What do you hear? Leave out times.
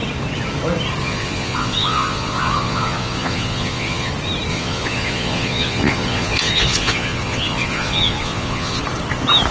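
Several birds calling at dawn: many short, high chirps repeated over and over.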